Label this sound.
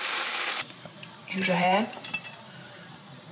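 frying food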